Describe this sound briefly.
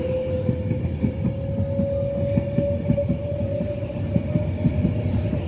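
Class 390 Pendolino electric train departing and accelerating past, with a rising whine from its traction motors.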